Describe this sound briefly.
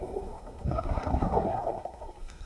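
A scuba diver's exhaled bubbles heard underwater.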